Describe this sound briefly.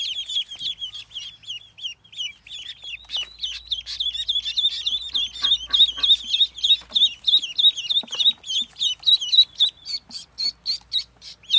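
A group of newly hatched ducklings peeping: fast, high-pitched calls, many overlapping and almost without a break.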